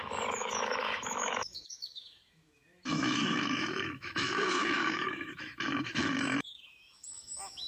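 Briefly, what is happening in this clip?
A run of animal calls.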